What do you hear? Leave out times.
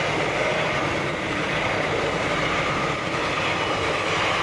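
Container wagons of a long freight train rolling steadily past at close range, their wheels running on the rails in a continuous rolling noise with a thin high ringing tone running through it.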